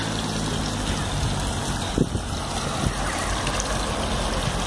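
Park fountain's water splashing and trickling steadily into its stone basin, with a low steady hum underneath and a brief thump about two seconds in.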